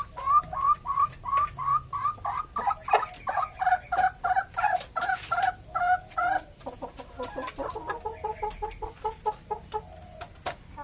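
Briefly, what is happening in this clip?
Chickens clucking in short, repeated calls.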